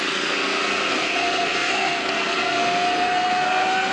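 Go-kart motor heard from on board, running at speed with a steady drone and a whine that climbs slowly in pitch from about a second in as the kart accelerates.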